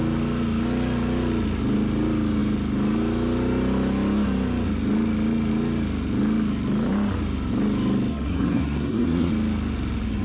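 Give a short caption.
ATV engine revving up and down as it is ridden through muddy ruts, its pitch rising and falling unevenly with the throttle.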